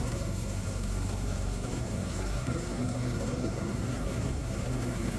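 Go-kart engine running steadily as the kart drives along, a loud, even low drone.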